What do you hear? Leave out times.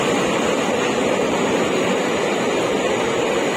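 Loaded container freight train on flat BLC wagons running through at speed: steady noise of wagon wheels on the rails.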